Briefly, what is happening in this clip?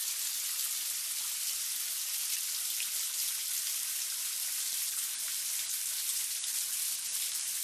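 A small shallow brook running over stones: a steady, bright trickling and babbling of water that grows slowly a little louder.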